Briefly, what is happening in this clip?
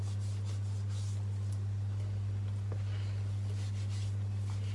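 Hands rubbing tapioca starch over small wet short mackerel, faint scattered rubbing and handling sounds, over a steady low hum.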